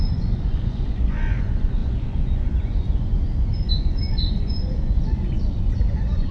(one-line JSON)
{"date": "2021-05-15 08:50:00", "description": "08:50 Berlin, Buch, Mittelbruch / Torfstich 1 - pond, wetland ambience\nlate morning ambience", "latitude": "52.65", "longitude": "13.50", "altitude": "57", "timezone": "Europe/Berlin"}